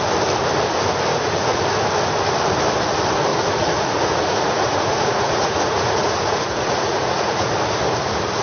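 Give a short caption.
Heavy thunderstorm rain pouring down in a steady, even hiss.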